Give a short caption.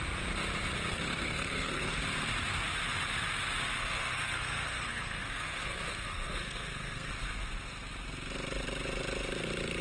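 A vehicle running, with steady road and wind noise; an engine tone swells at times.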